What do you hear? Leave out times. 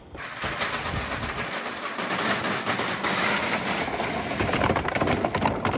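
Dozens of marbles rolling and clattering down a perforated board and dropping into a tub of water.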